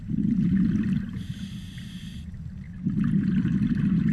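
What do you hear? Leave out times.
Scuba diver breathing through a regulator underwater.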